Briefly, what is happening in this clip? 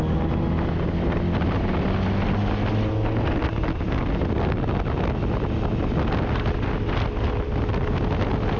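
Motorcycle engine running while riding, its pitch climbing and dropping several times with throttle and gear changes, under heavy wind rush on the microphone.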